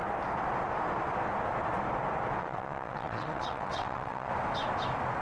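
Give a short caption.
A steady rushing noise.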